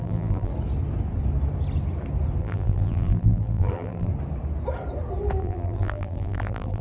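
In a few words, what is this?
dog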